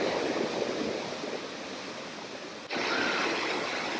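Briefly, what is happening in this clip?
Rushing water of a rocky creek tumbling over boulders in rapids, a dense steady rush.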